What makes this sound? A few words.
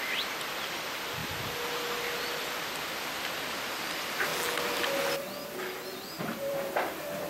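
bird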